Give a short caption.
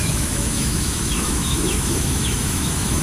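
Outdoor ambience: a steady low rumble with many faint, short bird chirps scattered throughout.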